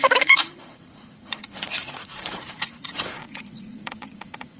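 Flush side cutters snipping component leads off the back of a circuit board: several sharp snips in under a second at the start, the loudest sound here. Faint scattered ticks and crackles follow while a joint is soldered.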